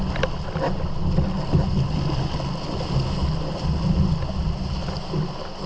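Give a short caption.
Rushing, churning water of small river rapids against a canoe, with a heavy wind rumble on the microphone and a few light knocks.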